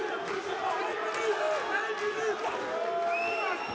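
Arena crowd shouting and cheering, many voices calling out over one another.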